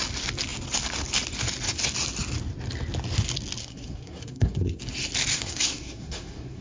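Wrapping being crinkled and torn open by hand in a run of irregular crackles, with one dull knock about four seconds in.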